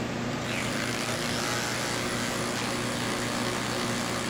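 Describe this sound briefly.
Cordless electric pet clippers running with a steady hum as they shave matted fur off a Persian cat.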